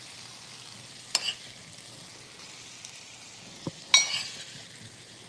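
Sautéed onion and red bell pepper sizzling in a hot pan, a steady hiss that slowly fades. A metal spoon clinks against the pan twice, about one and a half seconds in and again about four seconds in, with a few lighter ticks.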